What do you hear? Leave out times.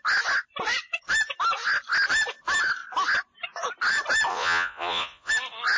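Black-crowned night herons (burung koak) calling, with many short calls in quick succession broken by a few brief pauses.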